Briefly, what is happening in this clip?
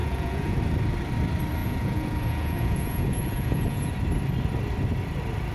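Steady engine and road noise of a moving vehicle.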